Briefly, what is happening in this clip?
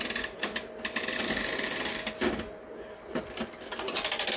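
Plastic cling wrap being pulled off the roll and handled.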